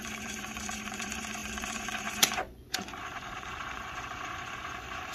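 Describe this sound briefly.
Nakamichi 480 cassette deck's tape transport winding the cassette at speed, a faint steady whir with a low hum.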